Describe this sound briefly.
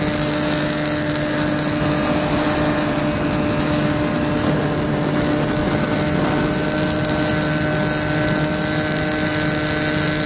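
Electric motor and propeller of a Bixler RC plane, picked up by the onboard camera.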